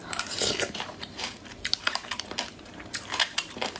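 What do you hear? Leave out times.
Close-up chewing and crunching of food, many short sharp crunches and mouth clicks in quick, irregular succession.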